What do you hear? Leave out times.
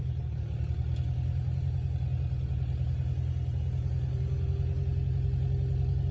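International 544 tractor engine running steadily while tilling the garden, its pitch stepping up and down a little as the load changes.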